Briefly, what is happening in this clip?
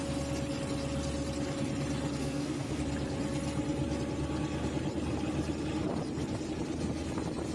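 Diesel locomotive engine running under power as the train pulls away, a steady loud drone with slowly shifting engine tones.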